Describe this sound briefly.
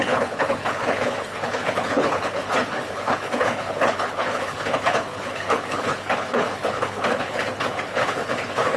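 Bosch Serie 6 front-loading washing machine mid-wash.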